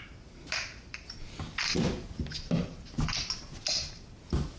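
A string of about eight sharp, irregularly spaced hand claps and finger snaps.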